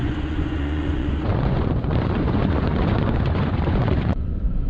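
Toyota Landcruiser 79 series driving on a dirt road: loud tyre and road noise with wind buffeting the microphone, and a steady hum over the first second and a half. The sound changes abruptly about one and a half seconds in, and again near the end, where it turns quieter and lower.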